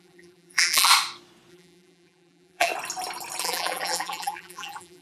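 Aluminium can of seltzer cracked open by its pull tab: a sharp click and a short hiss of escaping carbonation about half a second in. From about two and a half seconds in, the seltzer is poured from the can into a glass jar, pouring and fizzing for about two seconds.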